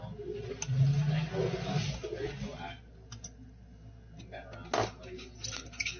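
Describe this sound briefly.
A syringe forces air into a raw egg through a single drilled hole, pushing the egg's contents out of the hole in a sputtering stream that drips into a bowl.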